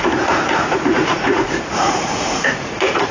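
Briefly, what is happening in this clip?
Scattered light metallic clicks and taps at irregular intervals as steel feed handles are fitted into the feed hub of a benchtop drill press.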